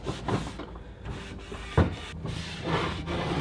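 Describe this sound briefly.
A sock-covered hand rubbing water-based stain along a bare curved wooden mirror frame, with a few knocks as the frame is handled.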